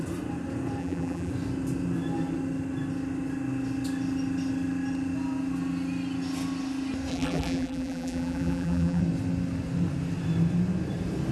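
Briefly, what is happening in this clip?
Inside a moving BTZ-5276.04 trolleybus.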